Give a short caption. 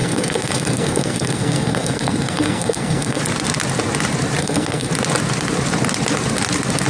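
Logs burning in a fireplace, crackling with many sharp, irregular pops and snaps over a steady soft hiss of the flames.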